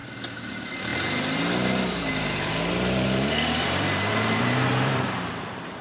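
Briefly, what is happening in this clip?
1980 Holden Commodore with its 2.85-litre six-cylinder engine driving on a dirt road.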